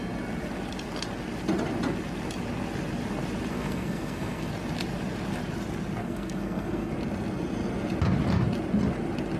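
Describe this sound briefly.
Water at a rolling boil in a stainless-steel pot, bubbling steadily, with scattered knocks and clinks of a spoon and chopsticks against the pot as it is stirred.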